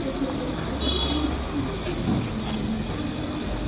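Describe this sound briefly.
A few faint clicks of small pebbles dropped into a glass light-bulb terrarium.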